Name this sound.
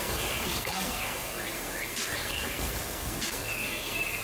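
turkey call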